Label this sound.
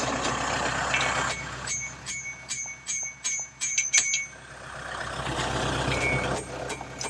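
hammer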